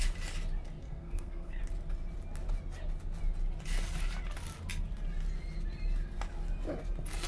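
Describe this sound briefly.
Hands scooping a gritty mix of river sand and cocopeat and pressing it into a thin plastic tub: irregular scraping, crunching and rustling, over a faint steady low hum.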